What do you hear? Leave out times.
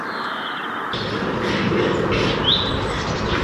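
Outdoor ambience.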